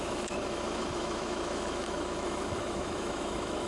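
Car engine idling, heard from inside the cabin as a steady hum, with one short click about half a second in.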